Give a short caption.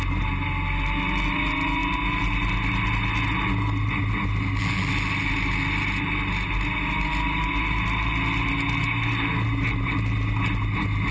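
Caterham Roadsport 175's four-cylinder engine pulling the open car along a winding road, its note rising and falling with the throttle. Heard from the open cockpit, with steady road and wind rush over it.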